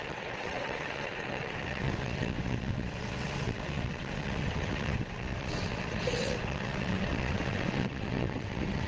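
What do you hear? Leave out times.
Diesel engine of a city snowplow truck running as it comes up the road with its plow blade down in the snow.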